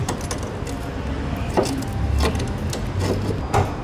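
Scattered sharp metal clicks and clinks of a ratchet and socket being worked on a stubborn exhaust bolt under a car, over a low steady hum.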